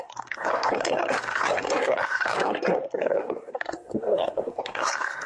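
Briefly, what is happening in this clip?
Water churning, splashing and gurgling around a kayak-mounted camera that is half under the surface while a whitewater kayak capsizes in an Eskimo roll attempt. It is loud and irregular.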